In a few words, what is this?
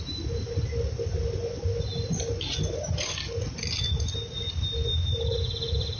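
insect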